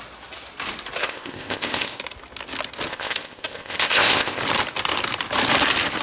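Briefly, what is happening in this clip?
Plastic freezer bag crinkling as frozen onion skins and vegetable scraps are shaken out of it into a stainless steel stockpot.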